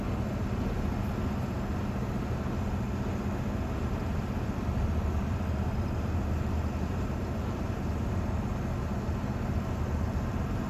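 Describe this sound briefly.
Steady road and engine noise heard inside a moving car's cabin: a continuous low drone of tyres and engine at cruising speed.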